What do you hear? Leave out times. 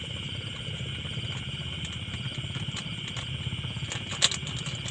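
Steady chorus of night insects over a low, even hum.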